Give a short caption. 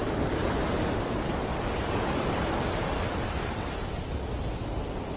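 Strong surf breaking on a sandy beach, mixed with wind rushing over the microphone.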